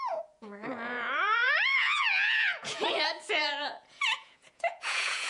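A young woman imitating a cat with her voice: a short meow falling in pitch, then a long meow that rises and falls. A few short choppy sounds follow, and a breathy hiss comes near the end.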